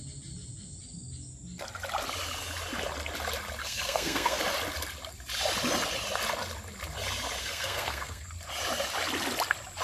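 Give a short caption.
River water splashing and sloshing around someone wading in the shallows to catch fish.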